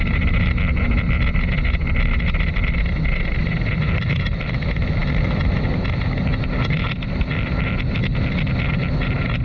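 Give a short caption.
Jet ski (personal watercraft) engine running hard at high speed.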